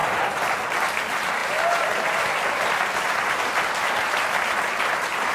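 Audience applauding: a dense, steady round of clapping that holds throughout.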